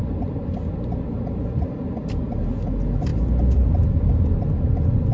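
Inside a car's cabin while it drives in to park: a steady low rumble of road and engine noise, with a few faint clicks.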